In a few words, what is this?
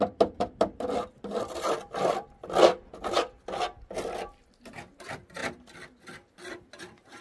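scraping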